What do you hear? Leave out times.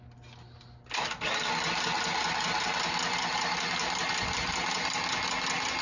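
Milwaukee cordless tubing cutter running as it cuts through a pipe.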